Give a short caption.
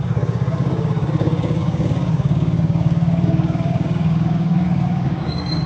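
Street traffic in a busy market lane.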